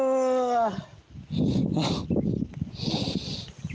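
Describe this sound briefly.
Wind rumbling on the microphone.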